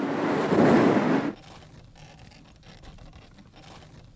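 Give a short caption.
Road traffic: a car passing.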